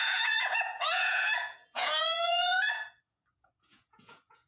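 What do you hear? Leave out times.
Ayam ketawa (Indonesian 'laughing chicken') rooster crowing: a loud broken run of about four notes, the last one longer. Faint scattered ticks follow as it pecks at the ground.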